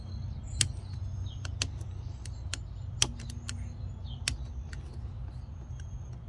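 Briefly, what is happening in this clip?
Scattered sharp clicks from a plastic wiring connector and pin-removal pick being handled, over a steady low rumble with birds chirping faintly.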